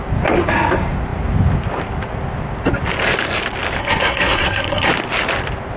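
Shovelling sand-and-gravel mix into a cement mixer drum: a sharp knock about half a second in as a shovelful goes into the drum, then, from about three seconds in, repeated gritty scraping as the shovel blade is pushed into the gravel pile.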